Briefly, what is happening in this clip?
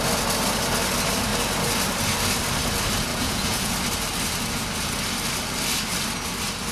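Farm tractor engine running steadily as it pulls a wheel hay rake through cut hay.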